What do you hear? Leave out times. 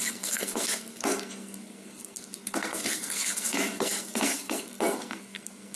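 Metal spoon stirring thick, wet semolina cake batter in a metal pan, with irregular clinks and scrapes of the spoon against the pan's bottom and sides and two short pauses.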